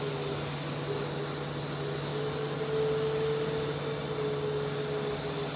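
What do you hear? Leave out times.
HDPE pipe extrusion line running: a steady machine hum with several held tones, one of them wavering slightly in pitch, over a faint high whine.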